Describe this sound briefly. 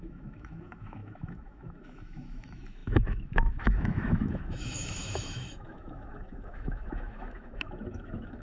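Scuba diver breathing through a regulator underwater.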